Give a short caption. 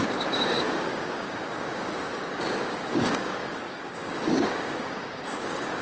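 Onboard audio of an FPV model aircraft in flight: steady wind rush over the camera microphone with a high, wavering whine from the electric motor and propeller. Occasional low thumps of gusts buffeting the microphone.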